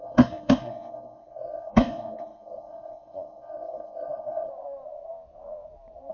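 Three shotgun shots: two about a third of a second apart, then a louder one a little over a second later. A continuous wavering, higher-pitched background sound runs under them.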